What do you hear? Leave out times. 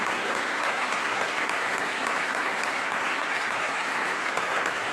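A large crowd applauding steadily.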